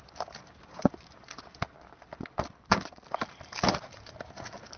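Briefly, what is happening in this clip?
Plastic wrapping on a trading-card blaster box crinkling and tearing as it is opened by hand, in irregular bursts with sharp clicks of handling.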